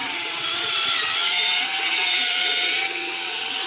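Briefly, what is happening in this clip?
Black & Decker Matrix cordless drill running continuously with a foam buffing pad pressed on a headlight lens, polishing in the headlight cleaner after sanding. A steady motor whine whose pitch wavers and dips briefly a few times.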